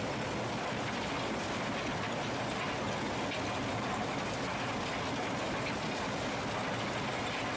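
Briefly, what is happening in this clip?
Ore-processing plant machinery running: a rock crusher and belt conveyors make a loud, steady mechanical clatter and rumble with no pauses.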